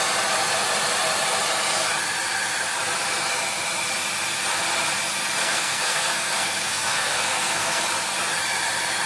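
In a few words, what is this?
hair dryer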